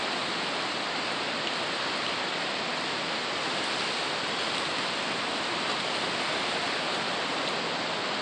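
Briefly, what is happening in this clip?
Rain-swollen mountain river running high and fast: a steady rush of water.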